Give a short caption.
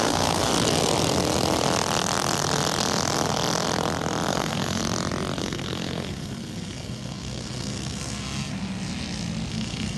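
A pack of racing mini bikes, their small engines running hard at speed.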